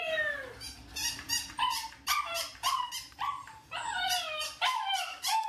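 Siberian husky puppy yipping excitedly at a plush toy dog: a rapid series of short, high calls, each falling in pitch, about two a second.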